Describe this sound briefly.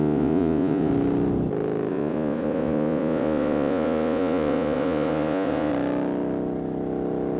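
Husqvarna Nuda 900's parallel-twin engine under way, pulling up through the revs and easing off again and again, its pitch climbing with each pull and dropping at each gear change or roll-off.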